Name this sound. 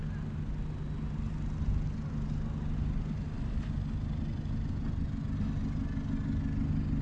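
car engine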